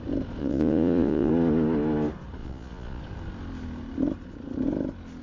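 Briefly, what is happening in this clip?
Dirt bike engine ridden hard through tight turns: the throttle is snapped open and shut again and again, so the pitch rises and drops in short bursts.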